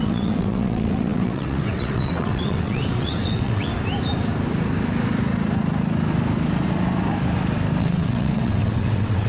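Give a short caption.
Small birds chirping.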